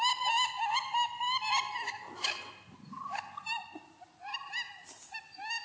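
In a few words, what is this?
animal calls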